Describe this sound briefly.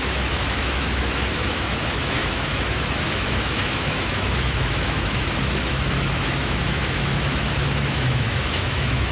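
Steady, even hiss of noise, with a low rumble underneath that swells and fades.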